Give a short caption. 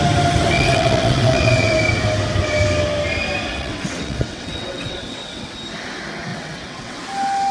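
Hokuso Railway 7300 series electric train braking to a stop.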